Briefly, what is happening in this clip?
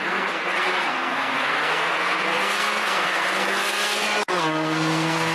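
Rally car under full throttle.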